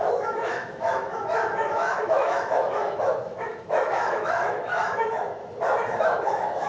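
Many dogs barking and yelping at once in an animal shelter's kennels, an unbroken din of overlapping barks.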